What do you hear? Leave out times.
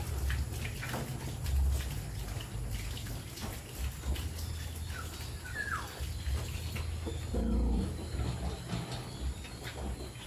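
Piglets grunting in their pen.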